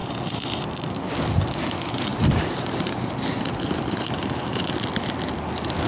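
Dry birch bark crackling and popping with irregular sharp snaps as it catches from a lighter flame. Two dull low bumps come about one and a half and two and a half seconds in.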